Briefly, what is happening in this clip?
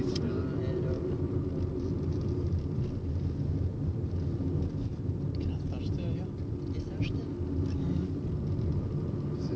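Steady low rumble of a car's engine and road noise, heard from inside the cabin, with faint indistinct voices now and then.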